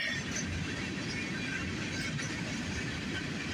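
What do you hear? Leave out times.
Freight train rolling past: a steady rumble of rail cars and their wheels on the track, with scattered light clicks.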